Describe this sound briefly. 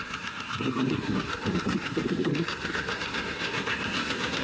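WDM-3D diesel locomotive accelerating with a passenger train.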